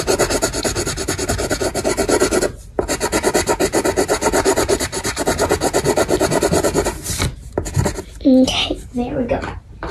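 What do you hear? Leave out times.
Coloured pencil scribbling on paper in fast back-and-forth strokes as leaves are shaded in, with a few short pauses.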